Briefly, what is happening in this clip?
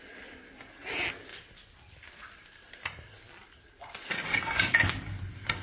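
Scattered clinks, knocks and scrapes of quartz rock being pried loose and handled on a rubbly mine floor. A few sharp strikes stand out.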